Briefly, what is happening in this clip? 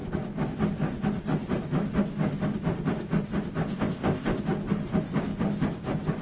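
Sierra Railway No. 3, a 4-6-0 ten-wheeler steam locomotive, heard from the cab working hard up a grade: a fast, even stream of exhaust beats from the stack over steady hissing steam.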